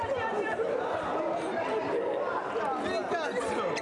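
A crowd of young people talking and shouting over one another, excited chatter with many voices at once.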